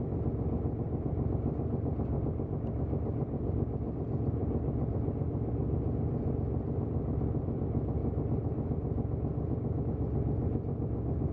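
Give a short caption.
Boat engine running steadily with an even, low throb.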